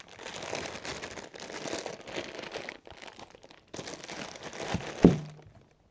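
Plastic packaging bags crumpled and rustled by hand, crinkling in two spells with a short pause between. A single sharp knock comes near the end of the second spell.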